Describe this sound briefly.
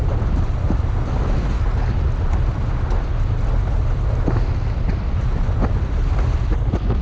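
Heavy wind buffeting the microphone, a dense low rumble with scattered knocks.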